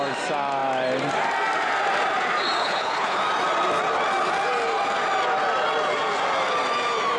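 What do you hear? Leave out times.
Spectators in a large arena yelling and cheering, many voices shouting over one another.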